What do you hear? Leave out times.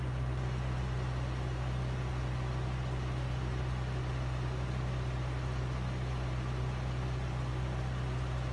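Sewer-cleaning truck's engine running steadily, powering the high-pressure water jetting pump that flushes the sewer line as the hose is drawn back out. A loud, even drone.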